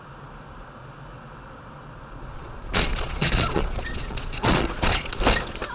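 Steady road and engine noise inside a moving car. About two and a half seconds in, a run of about six loud, sharp bangs and cracks follows over some three seconds.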